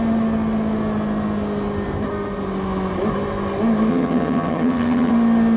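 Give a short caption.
Kawasaki Ninja ZX-6R's inline-four engine running at road speed, with almost no wind noise.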